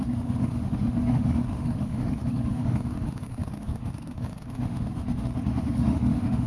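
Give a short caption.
Steady low drone of a long-distance coach's engine and tyres heard inside the cabin while cruising at highway speed.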